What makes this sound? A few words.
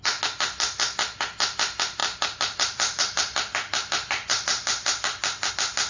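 tapping on glass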